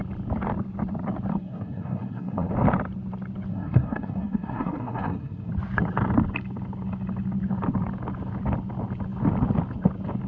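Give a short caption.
Underwater sound picked up by a submerged camera: a steady low hum with frequent irregular clicks and knocks.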